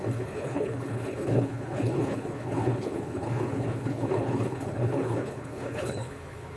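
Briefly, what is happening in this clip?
Boxford metal lathe running under power while screw-cutting a thread, its motor and gear train making a steady mechanical hum.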